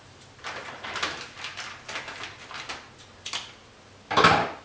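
Small knocks and scrapes of wooden spacers and hardware being handled on a cabinet top, with a louder clatter about four and a half seconds in as a metal drawer slide is picked up.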